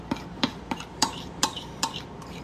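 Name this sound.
spoon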